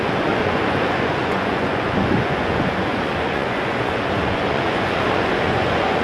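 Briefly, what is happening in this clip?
Steady wash of breaking ocean surf with wind on the microphone, and faint distant voices now and then.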